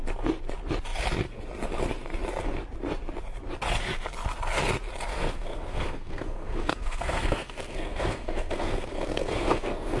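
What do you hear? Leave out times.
Soft ice being bitten and chewed close to a clip-on microphone, with continuous irregular crunching and crackling as it breaks between the teeth.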